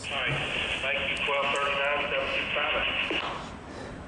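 A voice talking over a railroad two-way radio scanner, thin and narrow-sounding, from just after the start until about three and a half seconds in.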